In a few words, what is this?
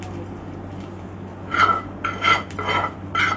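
spoon and pan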